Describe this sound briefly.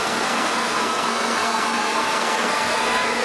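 Handheld hair dryer blowing steadily on short hair, a constant rush of air with a steady motor hum.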